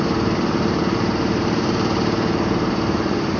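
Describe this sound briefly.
ET22 electric freight locomotive standing with its cooling blowers running.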